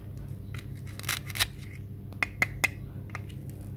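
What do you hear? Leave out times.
Hard plastic toy knives and play-food pieces clicking and tapping against each other as they are handled, in scattered sharp knocks over a steady low hum.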